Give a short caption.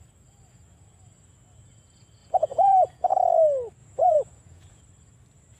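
Spotted dove (tekukur) cooing.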